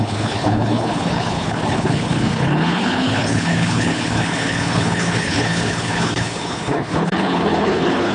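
Tatra 813 6x6 trial truck's diesel engine working under heavy load as it climbs through a dirt pit. The revs rise about two and a half seconds in and hold high, dip briefly near the end, then pick up again.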